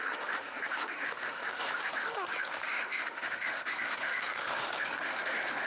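A crowd of ducks and geese calling all at once: a dense, unbroken chatter of quacking and honking from many birds.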